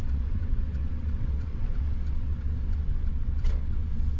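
Steady low rumble of a car being driven, engine and road noise heard from inside the cabin, with one brief click near the end.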